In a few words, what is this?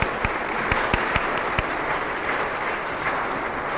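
applause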